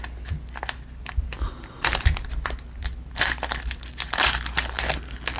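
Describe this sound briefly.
Foil wrapper of a Pokémon Burning Shadows booster pack crinkling and tearing as it is worked open by hand.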